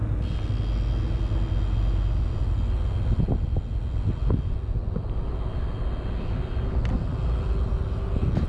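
Wind buffeting the microphone as a mountain bike rolls downhill on a paved road, with a steady low rumble of wind and tyre noise, a faint thin whine through most of it, and some clicks and rattles near the end.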